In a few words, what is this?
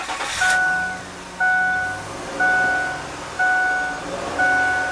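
pickup truck engine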